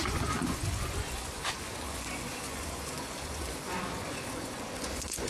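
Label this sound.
water pouring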